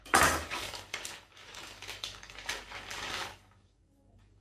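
Knife slitting open a vacuum-sealed plastic bag on a wooden chopping board, with the plastic crinkling and rustling as it is pulled apart. The loudest is a sharp rip about half a second in, and the handling stops at about three and a half seconds.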